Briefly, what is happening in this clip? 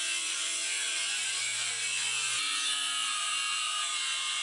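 Angle grinder cutting the steel engine-cradle plate, a loud motor whine over a hiss of grinding, its pitch shifting in steps as the load changes.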